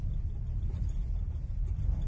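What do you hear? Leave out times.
Four-wheel-drive jeep driving over a sandy track, heard from inside the cabin: a steady low engine and tyre rumble with light rattles.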